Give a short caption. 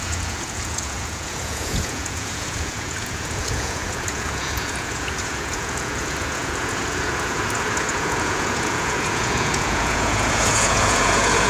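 A car driving past on a wet road.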